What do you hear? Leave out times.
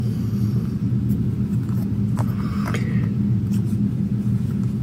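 A steady low hum runs throughout. A few faint, light clicks come from a metal tool pressing on the stem-release nib of a quartz watch movement.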